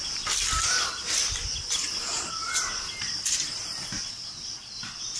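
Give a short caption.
Outdoor ambience: a steady high insect drone, cricket-like.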